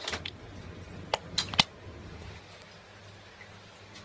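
KDK ceiling exhaust fan (about 10-inch blade) running with a steady low hum. Several sharp clicks come in the first two seconds, the loudest just before the two-second mark, and one more comes near the end.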